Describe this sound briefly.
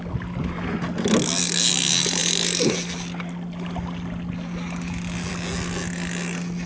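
A boat motor running with a steady hum.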